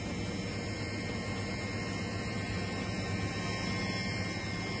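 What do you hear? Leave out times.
Combine harvester working in wheat with a tractor and chaser bin running alongside: a loud, steady machinery drone with a constant low hum.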